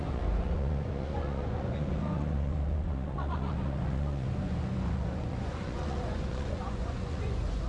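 Engine of a motorized outrigger boat (bangka) running steadily under way, a loud low drone, with water rushing past the hull.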